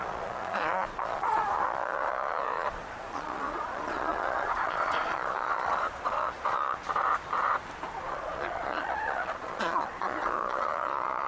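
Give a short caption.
Chickens calling.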